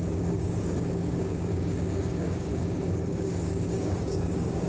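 Cabin noise of a BAe 146 airliner's four Lycoming ALF 502 turbofans running at low taxi power as it rolls slowly onto the runway: a steady hum with constant low tones.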